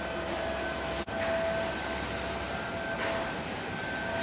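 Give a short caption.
Steady rushing indoor ambience with a constant hum tone, like ventilation or machinery noise in a large hall. It breaks off and changes abruptly a few times.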